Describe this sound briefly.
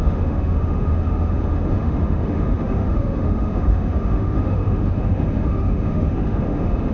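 Cabin noise of an Airbus A320 on its takeoff roll and climb-out.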